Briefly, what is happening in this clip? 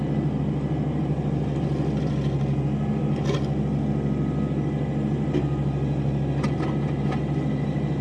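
New Holland TC35 compact tractor's diesel engine running steadily at a constant speed while the backhoe is worked. A few short, sharp clicks and knocks sound over the engine now and then.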